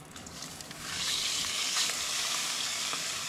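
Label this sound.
frying food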